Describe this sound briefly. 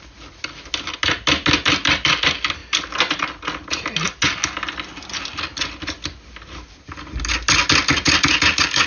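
Rapid metallic clicking and rattling as threaded cylindrical proximity sensors and their locknuts are worked into holes in an aluminium bracket by hand, in two spells.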